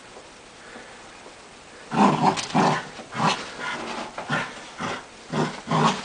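A dog play-growling over a tug toy: a quick series of short, gruff growls, about two a second, starting about two seconds in.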